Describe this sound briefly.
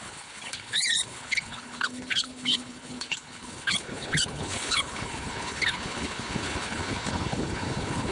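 Mountain bike rolling fast along a dirt woodland trail.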